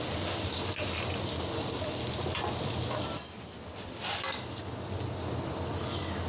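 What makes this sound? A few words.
wok stirring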